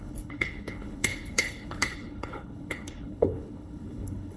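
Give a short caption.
Spoon clinking and scraping against a glass dish as melted margarine is scraped into a mixing bowl.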